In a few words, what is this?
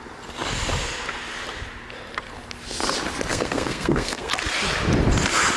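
ice skates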